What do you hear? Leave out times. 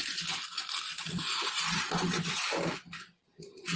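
Tearing and scraping noises of hand work on the model's materials.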